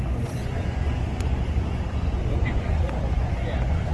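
Outdoor crowd ambience: faint, distant voices over a steady low rumble, with a few light clicks.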